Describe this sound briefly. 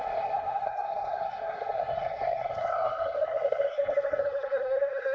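Emergency alert siren wailing. The tone rises quickly.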